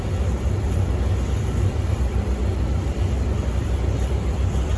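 Steady low rumble of an airport apron shuttle bus, heard from inside its cabin.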